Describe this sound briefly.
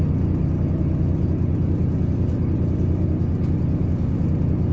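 Cummins ISBe 270B six-cylinder diesel engine of a NEFAZ 5299 city bus running steadily at low revs, heard from inside the passenger cabin as an even low hum.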